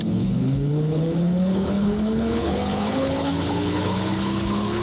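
Twin-turbocharged Audi R8 V10 at full throttle on a chassis dyno, revving up through one gear in a single long, steady rise in pitch. A high whine climbs along with it. The pull ends suddenly near the end as the throttle closes.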